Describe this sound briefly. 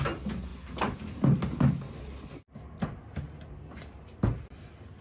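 Wooden rolling pin knocking and rolling on a steel worktable as dough is rolled out: several irregular thuds.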